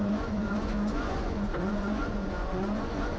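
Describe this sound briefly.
Rally car's Vauxhall 2.0-litre race engine at stage pace, its revs rising and falling with gear changes and braking.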